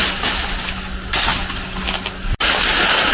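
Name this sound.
knocks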